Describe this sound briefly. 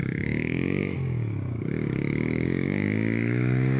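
Motorcycle engine revved up and down again and again.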